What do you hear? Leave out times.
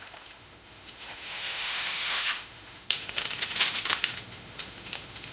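Parchment paper crinkling and crackling under a wooden rolling pin as dough is rolled out between two sheets.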